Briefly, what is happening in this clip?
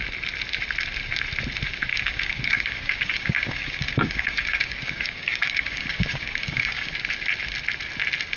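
Underwater ambience picked up by a camera in a waterproof housing: a steady hiss with constant faint crackling and scattered sharper clicks.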